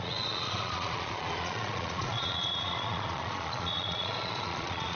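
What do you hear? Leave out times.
Echoing crowd chatter and noise of a large indoor volleyball hall during a rally, with several short high-pitched squeaks and sharp knocks of balls being played.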